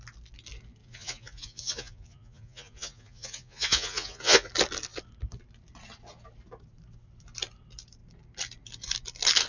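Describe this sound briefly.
Foil trading-card pack wrappers being torn open and crinkled, in three loud spells.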